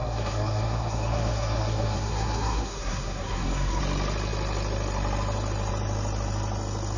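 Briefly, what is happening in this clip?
JCB backhoe loader's diesel engine running under work as the machine drives through loose soil and pushes it with its front loader bucket.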